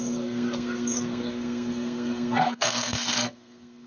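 Steady electrical hum of an arc-welding machine, then, after a sudden break, a short burst of hiss from the welding arc lasting under a second that cuts off abruptly.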